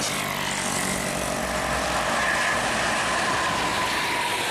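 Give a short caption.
Highway traffic driving past: diesel trucks, car carriers among them, with motorcycles and cars, engines running over steady tyre noise.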